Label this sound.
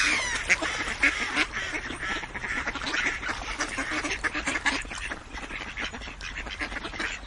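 duck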